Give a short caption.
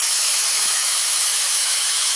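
Steady steam hiss on the footplate of a Hudswell Clarke steam locomotive.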